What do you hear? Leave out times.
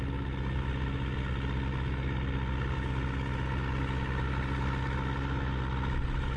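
Diesel tractor engines running steadily under load while pulling ploughs through the soil, the nearest a Zetor tractor.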